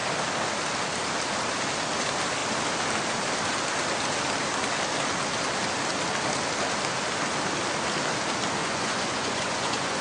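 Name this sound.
rain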